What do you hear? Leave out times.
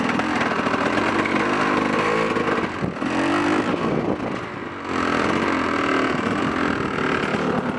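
Off-road dirt bike engine heard from the rider's position, its revs rising and falling constantly as the throttle is worked on a slow, rocky trail.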